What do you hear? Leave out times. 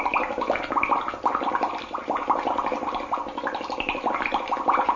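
Water bubbling in a dense, even stream of many small bubbles gurgling and popping.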